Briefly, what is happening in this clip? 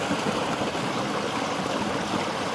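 Water pouring steadily from a chute onto the paddles of a homemade water wheel and splashing into the creek below: an even rush with no breaks.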